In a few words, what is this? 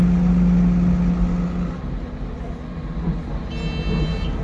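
bus engine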